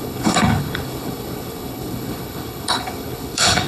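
A metal mesh sieve and a small metal bowl knocking against the rim of a stainless steel stand-mixer bowl while flour is sifted in: three short metallic knocks, the last and loudest near the end.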